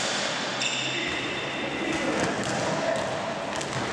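Basketball game noise in a reverberant gym: a basketball bouncing on the court over a steady din of players' and spectators' voices, with a few short high squeaks about half a second in.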